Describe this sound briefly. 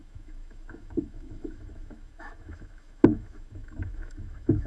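Handling noises aboard a fishing kayak: irregular knocks and bumps against the hull as a freshly caught striped bass is held and handled.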